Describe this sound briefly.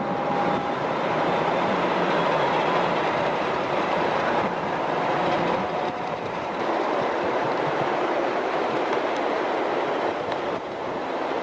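Illinois Central diesel passenger locomotive running and moving along the track, a steady noisy rumble of engine and wheels.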